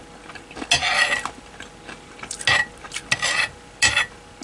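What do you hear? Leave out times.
Metal spoon scraping and clinking against a ceramic plate in irregular short strokes, gathering up the last crumbs of hamburger.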